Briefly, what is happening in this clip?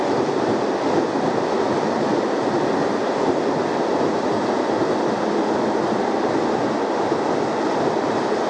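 Freight train wagons rolling past on the rails.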